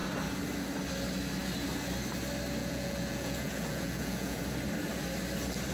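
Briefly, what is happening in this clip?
JCB JS220LC hydraulic excavator's diesel engine running steadily while the machine digs a trench.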